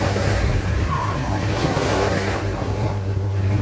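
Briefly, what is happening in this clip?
Small sea waves breaking and washing up a shelly beach.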